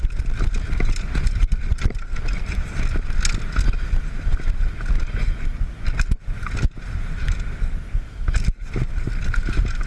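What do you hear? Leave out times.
Downhill mountain bike descending a dirt trail at speed: a steady low rumble of tyres and wind on the microphone, broken by frequent sharp knocks and rattles from the bike over bumps and stones.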